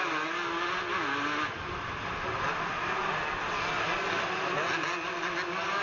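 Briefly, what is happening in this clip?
150cc racing motorcycle engine heard from onboard, held at high revs with the pitch wavering.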